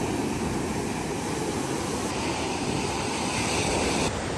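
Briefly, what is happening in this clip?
Steady rushing noise of sea surf mixed with wind blowing on the microphone. The noise shifts abruptly in tone a few times.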